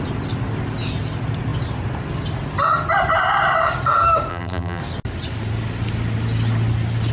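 A rooster crows once, about two and a half seconds in, lasting under two seconds. Faint short bird chirps sound throughout.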